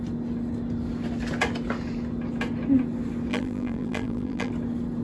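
Hands pressing a dough seal around the rim of a cooking pot's lid, giving scattered faint clicks and taps at irregular intervals over a steady low hum.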